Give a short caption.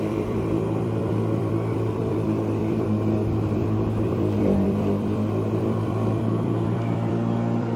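Litheli U20 Handy+ 20 V cordless lawn mower running, its motor and spinning blade giving a steady hum.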